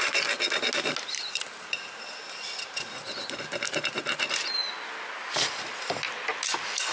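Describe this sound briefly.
Wooden craft stick rubbed quickly back and forth over a decor transfer sheet on a mineral-painted terracotta pot, burnishing the design so it sticks to the paint.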